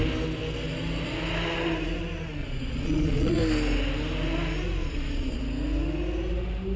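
Mini quadcopter's brushless motors and propellers whirring in flight, the pitch rising and falling as the throttle changes, swelling louder about three seconds in.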